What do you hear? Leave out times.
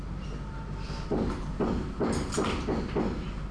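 Irregular knocking and banging of building work, coming in clusters of quick knocks, over a steady low hum.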